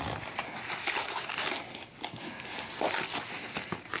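Slinky packaging being ripped open by hand: irregular crinkling and tearing of the wrapping, with one sharp snap about three seconds in.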